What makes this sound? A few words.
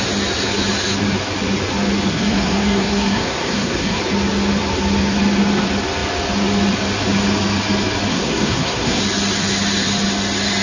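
belt grinder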